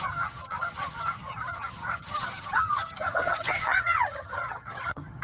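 A flock of geese honking, many short calls overlapping, with a few louder honks around two and a half to three and a half seconds in. The sound cuts off suddenly just over four and a half seconds in.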